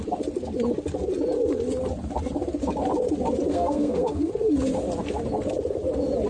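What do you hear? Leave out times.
Domestic pigeons cooing, overlapping low coos without a break.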